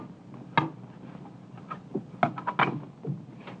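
A phonograph being set up by hand: a scattering of sharp clicks and knocks, a quick run of them a little past halfway, over a steady low hum in the old soundtrack.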